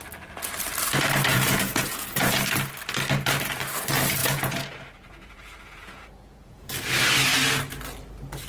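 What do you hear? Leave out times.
Loose metal coins clinking, pouring and sliding on a tabletop as hands sweep and scatter them, in bursts of jingling.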